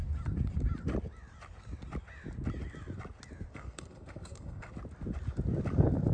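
Horse cantering on a sandy arena floor, its hooves landing in dull, irregular thuds that grow loudest near the end.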